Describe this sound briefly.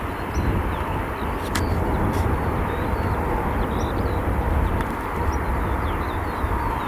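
Wind rumbling on the microphone, with small birds chirping now and then in the background.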